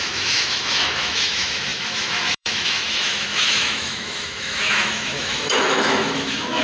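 Repeated rubbing and scraping strokes of hand work on steel door and window grilles being prepared and painted. There is a sharp click near the start, the sound breaks off for an instant about two and a half seconds in, and a louder scrape comes about five and a half seconds in.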